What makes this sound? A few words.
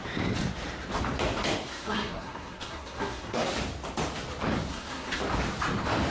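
boxing gloves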